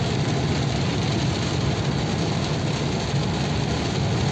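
Steady noise inside a car cabin driving in heavy rain: the car running along a wet road with rain drumming on the roof and windshield, a low rumble under an even hiss.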